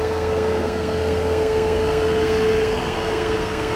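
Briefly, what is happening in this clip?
Truck-mounted concrete boom pump running at a steady speed.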